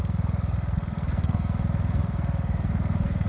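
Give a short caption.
Husqvarna ride-on mower's engine being started.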